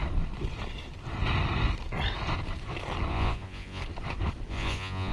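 Aluminium foil crinkling in irregular spells as a foil packet on a campfire is pulled open with a fork and knife, over a steady low rumble.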